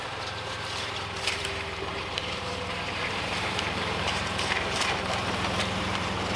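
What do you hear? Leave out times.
Snowmobile engine running steadily and growing louder as it draws nearer.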